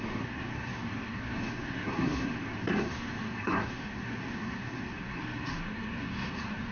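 A dish knocking twice on a wooden tabletop, two sharp knocks less than a second apart, over a steady low hum.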